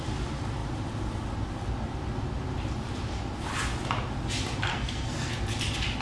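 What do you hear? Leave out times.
Steady low room rumble.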